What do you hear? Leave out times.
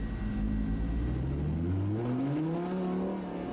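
Lamborghini Gallardo Super Trofeo's V10 engine heard from inside the cabin, rumbling at low revs.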